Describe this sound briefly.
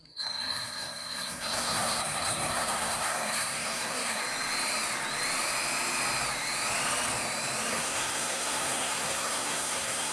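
Cordless drill running in several short bursts, backing screws out of a grab bar's mounting flange.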